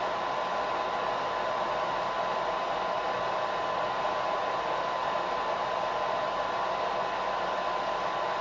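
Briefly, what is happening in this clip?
Steady whirring hiss of a 1970s disco effects projector's cooling fan and motor, with a constant whine running through it.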